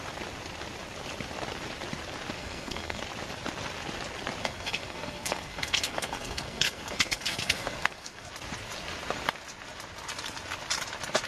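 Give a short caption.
Steady rain on a tent.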